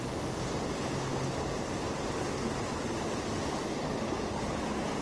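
Steady rush of stream water pouring over a small waterfall.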